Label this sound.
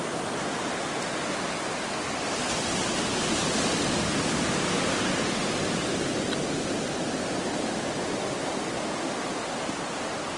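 ocean surf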